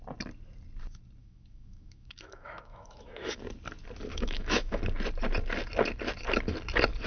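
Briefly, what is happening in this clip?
Close-miked chewing of sauced fried chicken and rice, crunchy and wet.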